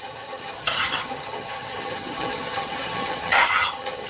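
A metal ladle scraping fried pumpkin, onion and carrot out of a frying pan, in a few short scraping strokes.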